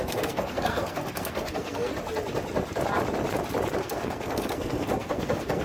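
A boat's engine running steadily: an even, dense low rumble with no change in speed.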